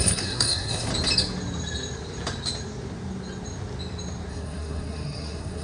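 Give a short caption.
Interior sound of a Scania K310UD double-decker bus under way: the steady low drone of its five-cylinder diesel engine and drivetrain, with light rattling and clinking from the bus's fittings.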